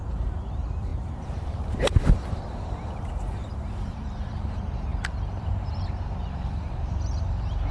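A full golf swing: the club swishes through and strikes a ball off the turf with a single sharp crack about two seconds in.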